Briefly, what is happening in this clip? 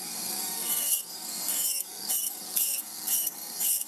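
Electric nail drill running with a rounded-top milling bit grinding gel off fingernails: a whine that wavers in pitch under scratchy grinding in short, repeated strokes.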